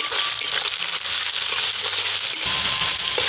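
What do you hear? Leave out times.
Sliced onions sizzling in hot mustard oil in a metal kadai, with a flat metal spatula scraping and clicking against the pan as they are stirred.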